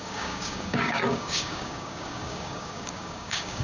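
Plastic K'nex rods and connectors being handled and clicked together: a few soft clicks and rustles about a second in, then one sharp snap near the end, over near silence.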